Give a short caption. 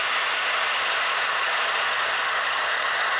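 HO-scale model coal train rolling past close by: a steady, even rattle and clatter of small metal wheels on the track and the cars running over the rails, with a few faint clicks.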